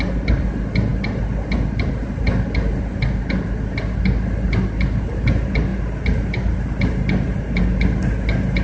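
Car's turn-signal flasher ticking steadily, about three clicks half a second in on-off pairs, over a low steady rumble.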